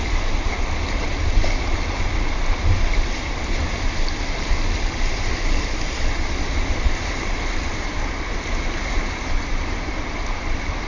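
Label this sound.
river water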